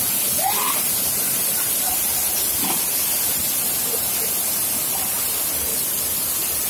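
Water from a chute pouring onto the blades of a turning elliptical-core impulse turbine and splashing off into the stream, a steady rushing splash.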